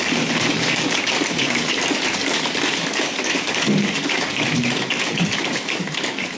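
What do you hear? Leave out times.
Audience clapping in a standing ovation.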